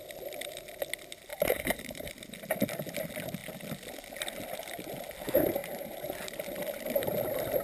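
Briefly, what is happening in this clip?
Muffled underwater sound from a camera in a waterproof housing moving through seawater: a wavering gurgle and rush of water.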